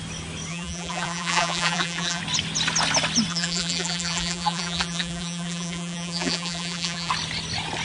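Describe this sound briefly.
Hands sloshing and splashing in shallow muddy water while groping for fish.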